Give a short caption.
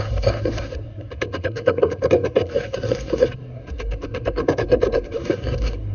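Pressed eyeshadow and glitter being scraped and crumbled out of the pans of a makeup palette with a tool.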